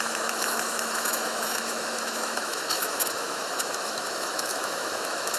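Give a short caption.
A knife scratching and cutting through the fire-resistant sheet of a tent's stove-jack panel, with small irregular clicks and rustling as the material is handled.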